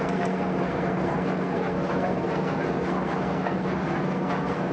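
Inboard engine of a vintage wooden open launch idling steadily: an even low hum with a fast, regular pulse.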